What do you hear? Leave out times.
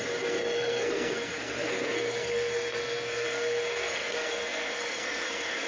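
Hoover Total Home Pet upright vacuum running steadily over carpet, with a constant motor whine over the suction noise. Cat litter is being picked up, with a few scattered clicks.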